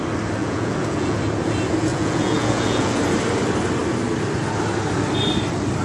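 Steady roadside background noise: a low traffic rumble with faint voices, and two brief faint high tones partway through.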